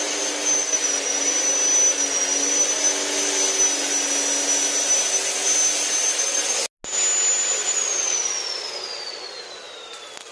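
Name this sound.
electric motor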